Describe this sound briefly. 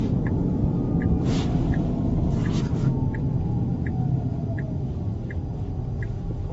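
Inside a Tesla Cybertruck's cabin.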